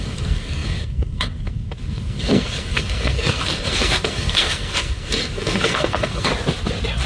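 Rustling of clothing and bedding with scattered light clicks and taps as a dog climbs onto a camp cot and is petted, over a low steady rumble.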